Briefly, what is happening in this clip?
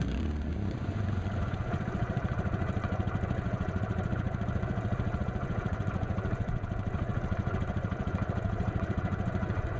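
Yamaha Grizzly 700 ATV's single-cylinder engine running under load as the stuck quad spins its wheels in deep mud.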